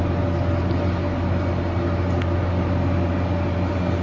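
Steady low hum with no change in pitch, and a single faint click about two and a half seconds in.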